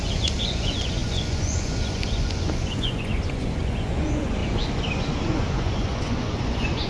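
Small birds chirping in short, scattered calls over steady low background noise.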